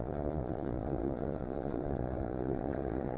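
Amusement ride running, heard from aboard: a steady low rumble of the ride's cars and wind noise, with no separate knocks or rhythm.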